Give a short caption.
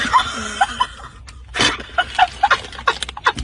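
Two women laughing and shrieking in short, loud bursts.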